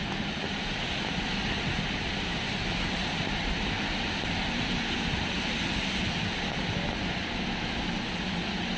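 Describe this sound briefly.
Steady rainy city-street ambience: traffic running on wet road and rain, with a few faint ticks.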